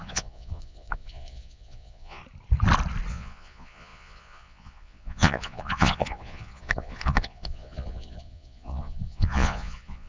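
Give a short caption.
Seawater gurgling, sloshing and splashing around a camera held just at and under the surface.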